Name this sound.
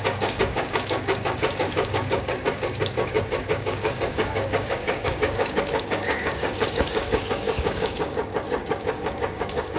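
chicken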